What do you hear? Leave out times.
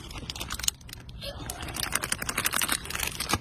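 Plastic bags of Trolli gummy candy crinkling as they are handled and pulled off the rack, in several bursts with quieter gaps between.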